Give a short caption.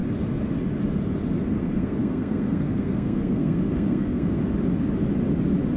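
Moscow metro 81-760 'Oka' train running through a tunnel, heard from inside the car: a steady rumble of wheels and running gear, with a faint whine that rises slowly in pitch as the train gathers speed.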